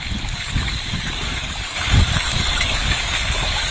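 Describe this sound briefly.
Shallow river water running and trickling at the bank.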